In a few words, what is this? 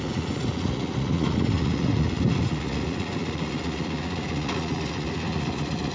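combine harvester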